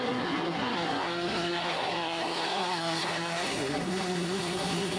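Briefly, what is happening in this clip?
Speedway motorcycles' 500 cc single-cylinder engines racing on a dirt track, loud and continuous, their pitch rising and falling as the riders accelerate down the straights and back off into the bends.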